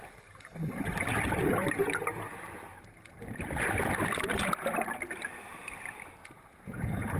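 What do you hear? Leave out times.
Scuba diver breathing through a regulator underwater.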